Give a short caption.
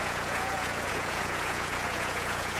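Audience applauding steadily, with a few faint short cries over the clapping and a steady low hum underneath.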